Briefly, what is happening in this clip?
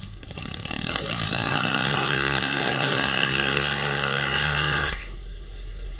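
125cc pit bike engine heard from on board, revving up and down over and over as it is ridden hard along a trail.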